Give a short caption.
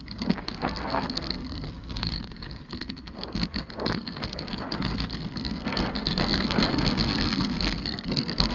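Mountain bike riding fast down a rough dirt and stone trail: tyres rolling and crunching over loose ground, with constant rattling and frequent knocks as the bike hits bumps.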